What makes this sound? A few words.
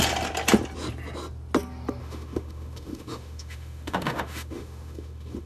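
handling noise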